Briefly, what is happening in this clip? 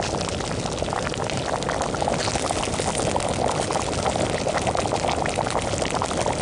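Water bubbling at a steady boil in a black enamel pot hung over a campfire, with the fire's small crackles and pops scattered through it.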